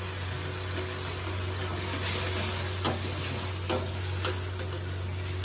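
Metal spatula stirring and scraping a sizzling chilli sauce with onions and capsicum around a black wok. Several sharp clanks of the spatula against the wok come in the second half, over a steady low hum.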